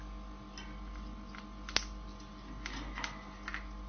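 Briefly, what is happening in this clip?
Scattered light clicks and taps from a Pyrrhura conure's beak as it picks through seed in a steel food bowl.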